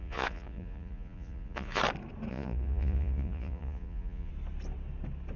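Steady low hum of a car's engine and tyres heard inside the cabin, with a short sharp knock about half a second in and a louder, sharper knock at about two seconds.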